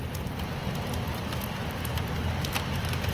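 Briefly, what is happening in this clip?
Steady rain with scattered sharp drop ticks over a continuous low rumble.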